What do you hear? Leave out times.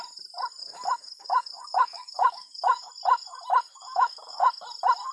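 White-breasted waterhen calls.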